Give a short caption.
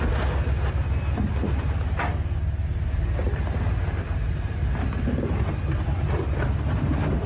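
Off-road vehicle's engine running steadily at low speed while crawling over rock ledges, with a few sharp knocks.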